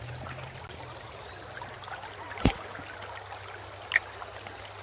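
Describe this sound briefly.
Shallow creek running over a riffle: a steady rush and babble of flowing water. A few sharp clicks cut through it.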